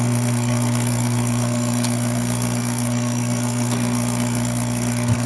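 Hot air rework station handpiece blowing, its fan giving a steady whir and hum with a hiss of air, heating the soldered metal shield on a phone logic board.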